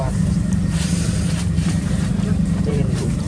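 A motor running steadily nearby, a low even drone.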